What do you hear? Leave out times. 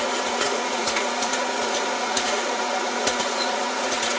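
Death Star hot-air popcorn maker running: its fan blows with a steady hum while kernels pop.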